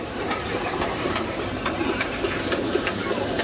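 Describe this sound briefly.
Steam tank locomotive with its coaches passing by under steam: hissing steam and exhaust with a rattle of clicks from wheels on the track.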